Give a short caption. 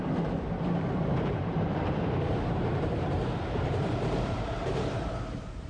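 Wind on the microphone.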